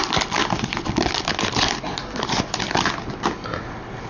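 Foil wrapper of a Prizm basketball card pack being torn open and crinkled by hand: a dense run of crackles that dies away about three and a half seconds in.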